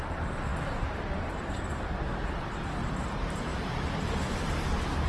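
Steady road traffic noise: a constant low rumble of passing vehicles with no single event standing out.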